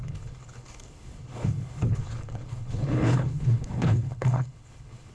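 Canoe setting off from shore: paddle strokes and knocks against the hull, a handful of short splashes and thumps between about one and a half and four and a half seconds in, over a steady low rumble.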